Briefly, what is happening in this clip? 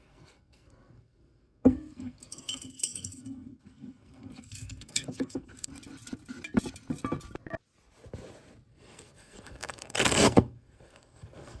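Hands working granular terrarium soil mix in a glass cylinder: irregular scraping, rustling and light clinks.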